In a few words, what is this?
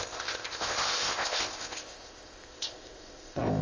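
plastic bag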